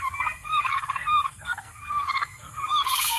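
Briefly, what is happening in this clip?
Several domestic tom turkeys gobbling again and again, their rattling calls overlapping with hardly a break.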